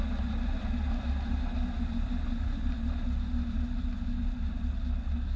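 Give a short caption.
Helicopter engine and rotor running on the deck after landing, heard from inside the cockpit: a loud, steady low drone with a stack of engine tones.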